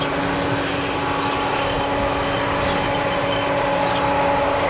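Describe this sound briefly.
DR V100-class diesel-hydraulic locomotive hauling a rake of passenger coaches away from a stop.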